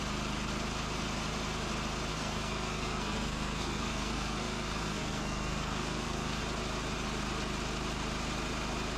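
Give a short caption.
Gasoline engine of a portable bandsaw mill running steadily at high throttle while the blade cuts through a large pine log.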